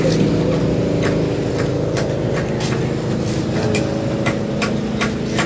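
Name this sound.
hum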